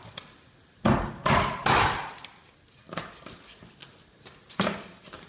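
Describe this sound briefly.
Cleaver chopping through a raw whole chicken onto a plastic cutting board.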